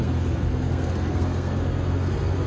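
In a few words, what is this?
UTV engine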